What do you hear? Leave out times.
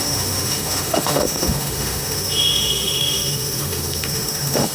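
A chorus of crickets chirping steadily.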